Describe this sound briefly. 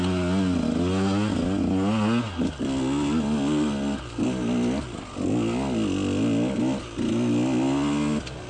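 2018 KTM 150 XC-W's two-stroke single-cylinder engine revving up and down in short throttle bursts under load.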